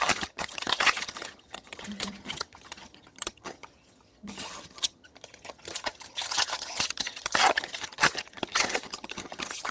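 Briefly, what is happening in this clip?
Foil wrappers of Bowman baseball card packs crinkling and tearing as the packs are opened by hand, in irregular bursts of rustling, with cards being handled between them.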